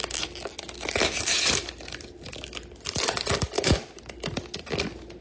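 Foil trading-card pack wrapper being torn open and crinkled by hand, with a long tear about a second in and sharp crackling crinkles around three and a half seconds in, then quieter rustling.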